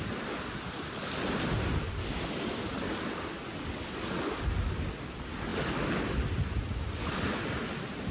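Small lake waves washing and breaking on a pebble shore, swelling every couple of seconds, with wind gusting on the microphone.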